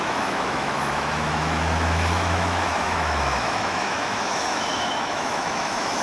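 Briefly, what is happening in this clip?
Steady street traffic, cars and city buses passing.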